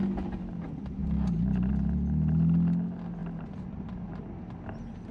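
BMW E36 M3's straight-six engine running through a UUC Corsa exhaust as the car drives off, heard from inside the cabin. The engine note swells and wavers in pitch for a couple of seconds, then falls quieter about two and a half seconds in.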